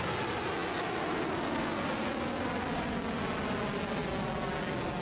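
Rocket Lab Electron rocket's nine Rutherford first-stage engines firing just after liftoff: a loud, steady rush of rocket exhaust noise as the rocket climbs.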